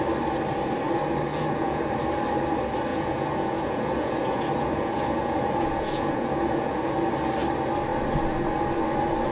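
Steady machine hum, like a small motor or fan running, holding several even tones, with a few faint ticks.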